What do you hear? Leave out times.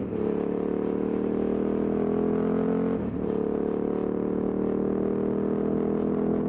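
KTM 990 Supermoto's V-twin with a Leovince SBK silencer, pulling up through the gears.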